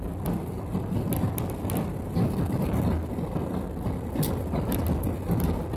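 Steady cabin drone of an Airbus A320-family jet's engines and rushing airflow, heard from inside the cabin during the climb after takeoff. A few sharp clicks sound through it.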